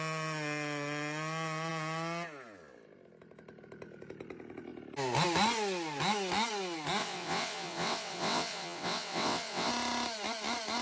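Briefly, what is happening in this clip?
Two-stroke chainsaw with a modified muffler held steady at full throttle.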